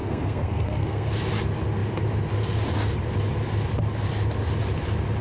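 Cummins ISL9 inline-six diesel engine of a 2012 NABI 416.15 (40-SFW) transit bus running with a steady low drone, heard from inside the bus. A single sharp knock sounds about three and a half seconds in.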